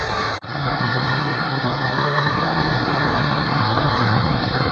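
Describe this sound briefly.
Overlock (serger) sewing machine running steadily while fabric is fed through to stitch a picot edge.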